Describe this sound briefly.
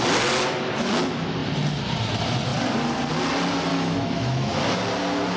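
Monster truck engine revving hard and easing off over and over, its pitch rising and falling, with a few sharp bangs as the truck lands jumps over crushed cars.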